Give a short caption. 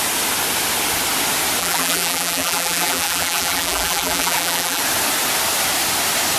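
Steady rushing of a waterfall about 50 feet high, its water falling over a rock face into a pool.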